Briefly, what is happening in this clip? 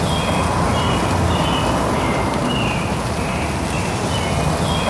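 Beef fat sizzling and flaring up over the charcoal as a steady hiss. Over it, a bird chirps short high notes again and again at a few different pitches.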